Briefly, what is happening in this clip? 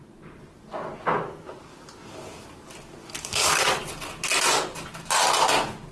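Hook-and-loop (Velcro) strap and flaps on a nylon knife-roll case being pulled apart and pressed shut, several separate rasping tears with short pauses between them.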